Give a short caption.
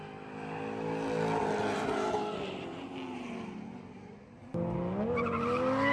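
Drift car engine revving hard, its pitch rising and falling as the throttle is worked, with tires squealing and skidding.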